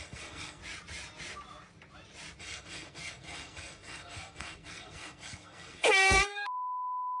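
Repeated rubbing strokes of someone cleaning. About five and a half seconds in, a handheld air horn gives one short, very loud blast, followed by a steady censor bleep of about a second.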